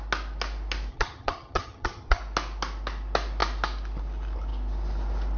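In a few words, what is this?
toner cartridge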